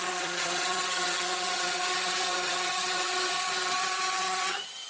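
Einhell TE-CD 18 Li-BL cordless brushless hammer drill in hammer mode, boring a 10 mm carbide-tipped masonry bit into a soft clay brick: a steady motor whine over the hammering noise. It drops off near the end and stops.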